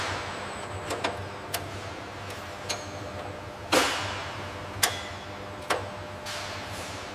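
Sharp metal clanks and taps of assembly work, about nine in all, the loudest just after the start and about three and a half seconds in, each ringing out with echo over a low steady hum.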